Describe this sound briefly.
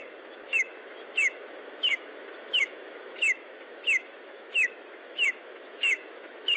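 A lesser spotted eagle chick calling over and over.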